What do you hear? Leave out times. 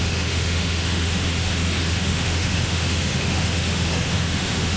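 Piper light aircraft in flight, heard from inside the cockpit: a steady low engine and propeller drone under a loud, even rush of airflow hiss.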